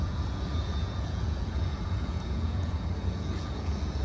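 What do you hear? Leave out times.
Steady low rumble with an even hiss above it: the background noise of a large auditorium between the presenter's sentences.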